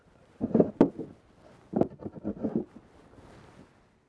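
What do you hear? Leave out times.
Wooden hive-super boards knocking and clattering as they are handled and fitted together on a workbench.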